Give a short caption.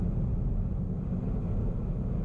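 Steady low rumble of a car driving at an even speed on a paved road, heard from inside the cabin: engine and tyre noise.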